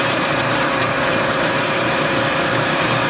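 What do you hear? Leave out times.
Hyd-Mech S-25P hydraulic horizontal band saw running and cutting down through a square metal bar, a loud, steady machine sound with a constant tone.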